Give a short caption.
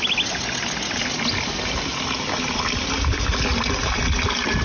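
Water from a stone roadside fountain's spout trickling steadily into its trough, with small birds chirping now and then.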